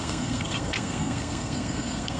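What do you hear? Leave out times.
Steady outdoor background with a thin high insect drone, broken by a few soft clicks and rustles as hands handle fish and grass stems.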